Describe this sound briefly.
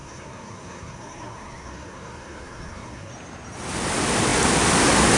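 A faint high insect trill pulses over quiet river ambience.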